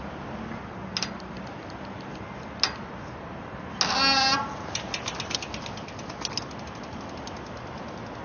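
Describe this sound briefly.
Steady hum of distant road traffic.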